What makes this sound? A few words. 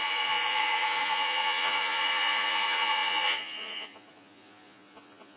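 depositing machine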